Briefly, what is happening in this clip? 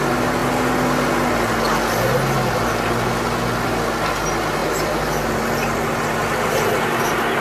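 Caterpillar E120B hydraulic excavator's diesel engine running under load while it digs, its pitch shifting as the hydraulics work. Scattered sharp knocks of the bucket and tracks.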